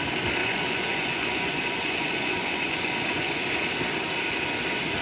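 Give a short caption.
Carrots and peas cooking in spiced oil and water in an open aluminium pot on the stove: a steady hiss with a few scattered soft pops.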